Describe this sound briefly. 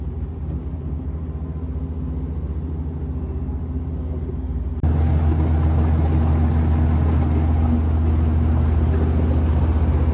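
Heavy diesel engines of a Komatsu wheel loader and a farm tractor running steadily with a deep hum, while feed is loaded into a TMR mixer wagon.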